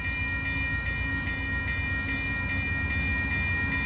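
VIA Rail passenger train led by GE P42DC locomotive 916 running through a level crossing with a steady low rumble. Over it the crossing's warning bell rings about three to four strikes a second.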